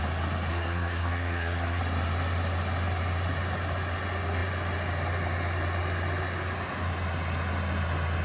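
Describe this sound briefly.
Diesel engine of a Mitsubishi BD2F bulldozer running steadily with a deep, even hum, dipping slightly a few times.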